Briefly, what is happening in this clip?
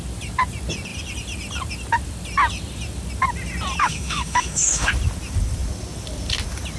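American robin nestlings begging for food.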